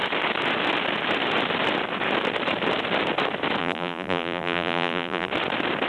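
Heavy wind roaring over the microphone of a rider on a fast-moving steel roller coaster train, with the faint rattle of the train on its track underneath.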